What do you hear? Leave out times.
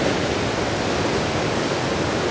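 Ocean surf breaking and washing ashore, a steady rushing noise.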